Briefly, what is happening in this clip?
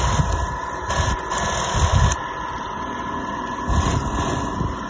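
Remote-controlled tracked snow blower running as it clears snow: a steady motor hum with a constant whine, over uneven low rumbling as the auger churns through the snow.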